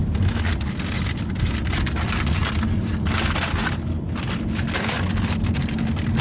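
Paper bag of fries rustling and crinkling in irregular bursts, over the steady low road rumble of a moving car's cabin.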